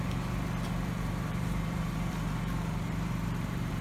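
Steady drone of a small engine running at a constant idle-like speed, with a few faint light clicks.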